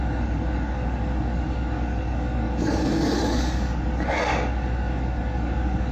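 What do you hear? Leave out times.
A woman crying behind her hands.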